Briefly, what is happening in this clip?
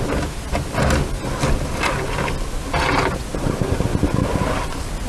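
Axial SCX10.2 electric RC rock crawler inching up rock: a faint motor and gear whine, with its tyres and chassis scraping and knocking on the stone.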